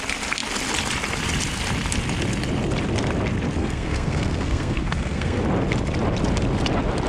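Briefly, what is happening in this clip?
Wind buffeting the microphone and mountain-bike tyres rumbling over loose gravel on a fast descent, with small stones clicking now and then.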